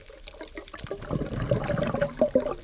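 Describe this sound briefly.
Water sloshing and gurgling around an underwater camera.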